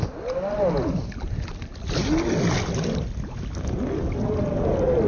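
Packraft being paddled through shallow, rocky water, with a splash of the paddle. Three drawn-out groans rise and fall in pitch: the raft's fabric hull dragging over rock.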